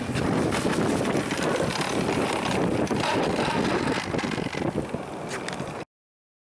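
Wind buffeting the microphone in a loud, rough rumble with irregular crackles. It cuts off suddenly about six seconds in.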